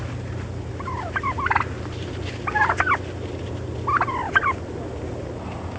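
Domestic tom turkeys gobbling while strutting in display: three short rattling gobbles, about a second and a half apart.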